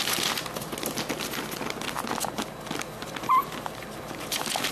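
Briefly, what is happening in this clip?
Chihuahuas scrambling through a fabric pop-up play tunnel.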